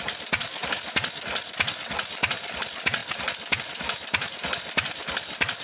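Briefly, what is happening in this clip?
Vintage hopper-cooled stationary engine running at low speed, a rapid, even clatter of valve gear and ignition clicks.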